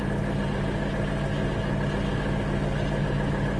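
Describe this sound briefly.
Microwave oven running, a steady low electric hum.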